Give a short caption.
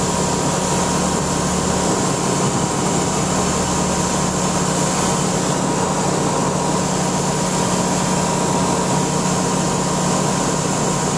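Single-engine light aircraft's piston engine and propeller running at a steady cruise setting, heard from inside the cockpit as a loud, even drone that holds one pitch.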